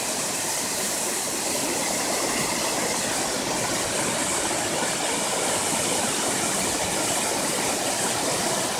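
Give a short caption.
Waterfall cascading down a sloping rock slab: a steady rushing hiss of falling water.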